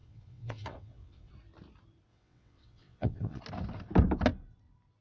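Plastic interior car trim being handled as wiring is pushed in behind it: two short clicks about a second in, then a cluster of knocks and scraping about three seconds in, loudest near the end of the cluster.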